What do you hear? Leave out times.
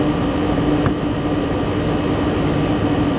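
Steady drone of rooftop HVAC equipment running, with a strong low hum.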